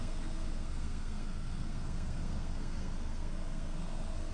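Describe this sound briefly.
Diesel engine of a Hamm 3410 single-drum vibratory roller running steadily with a deep, low rumble.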